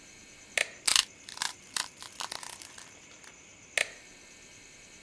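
Wall switchboard's light switches clicking: a few sharp clicks, then a quick run of smaller clicks, and one more sharp click about four seconds in.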